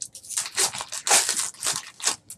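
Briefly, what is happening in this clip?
Foil wrapper of a 2013 Bowman Chrome baseball card pack torn open and crinkled by hand.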